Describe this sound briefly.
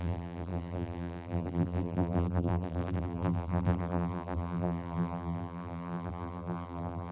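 Erupting volcanic cone with lava fountaining in its crater: a steady low rumble broken by irregular thuds and crackling pops from the spattering lava.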